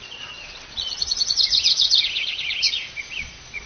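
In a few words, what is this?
bird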